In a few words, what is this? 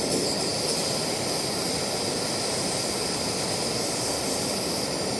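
gas stove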